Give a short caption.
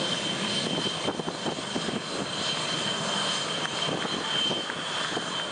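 Jet engines of Blue Angels F/A-18 Hornets running as the jets roll along the runway: a loud, steady rush with a high whine held over it.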